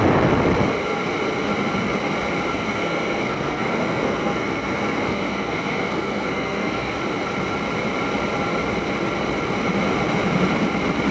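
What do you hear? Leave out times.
Beechcraft Bonanza's piston engine and propeller running steadily at takeoff power.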